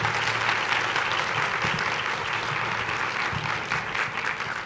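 Auditorium audience applauding, many hands clapping steadily, fading out near the end.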